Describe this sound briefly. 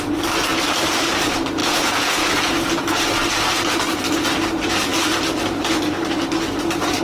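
Brown kraft packing paper being handled and unwrapped, a crinkling rustle that comes and goes in waves, over a steady low hum.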